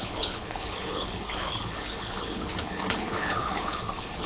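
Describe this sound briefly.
Fish curry gravy boiling in a kadai, a steady bubbling hiss, with a few soft knocks as fried fish pieces are dropped in.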